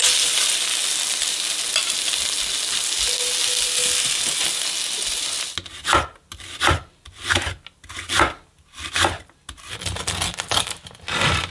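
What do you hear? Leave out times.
Pike fillets sizzling steadily in hot oil in a cast-iron skillet.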